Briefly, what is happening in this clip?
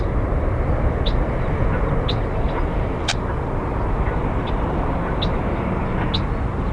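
Boeing 767-200ER jet airliner passing overhead at about 2,500 ft, a steady low jet rumble from its two engines.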